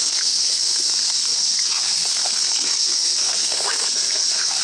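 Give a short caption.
Insects chirring steadily in a high, unbroken band, the loudest sound, with small splashes and sloshes of water from hands working in algae-covered water.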